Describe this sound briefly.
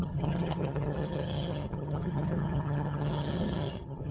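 Scuba diver breathing through an Atomic regulator underwater.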